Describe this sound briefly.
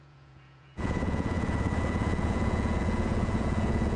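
A low, steady hum from an aircraft tow tractor on a carrier flight deck, quiet.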